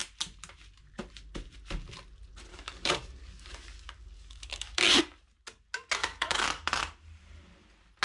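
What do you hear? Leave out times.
Plastic bag crinkling and rustling in irregular bursts as a games console is packed into it, with sharp knocks and clicks of handling in between.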